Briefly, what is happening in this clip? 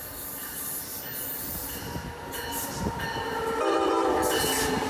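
Amtrak ACS-64 electric locomotive approaching with a steady rail rumble.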